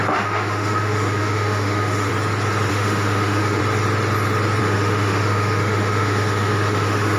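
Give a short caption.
Casagrande rotary bored-pile drilling rig's diesel engine running steadily under load as the rig drills the pile hole.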